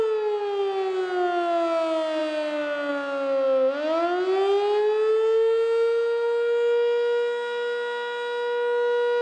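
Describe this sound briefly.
Sentry 7V8-B outdoor warning siren sounding its attack signal, a loud wail.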